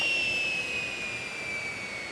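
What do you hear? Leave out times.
Tablesaw cutting through a board in a miter crosscut.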